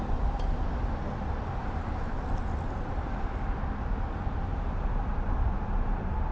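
Steady outdoor city background: a low rumble of traffic with a faint steady hum and a few faint ticks.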